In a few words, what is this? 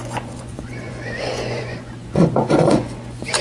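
workshop noise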